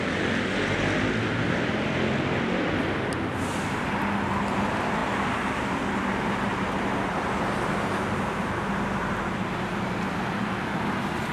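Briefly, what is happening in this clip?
City transit bus pulling in to the curb and standing with its engine running, over steady street traffic.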